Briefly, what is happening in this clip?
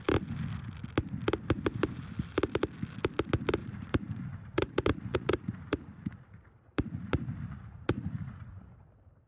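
A 368-shot consumer firework cake firing.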